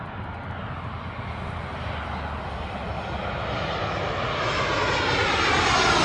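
Jet aircraft approaching, its engine noise swelling steadily louder, with a hissing sweep that falls in pitch as it nears.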